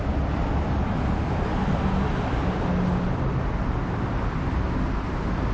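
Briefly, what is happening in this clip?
Road traffic on a city street: a steady wash of cars and other vehicles running past, with a continuous low engine rumble.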